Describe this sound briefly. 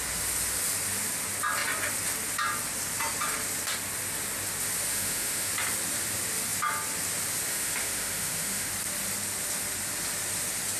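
Steaks frying on a gas flat-top griddle: a steady sizzling hiss, with scattered sharp clinks and scrapes of a metal spatula against the griddle plate.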